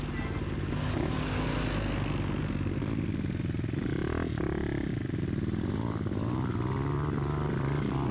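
Pit bike engine revving up and down while riding, its pitch rising and falling again and again.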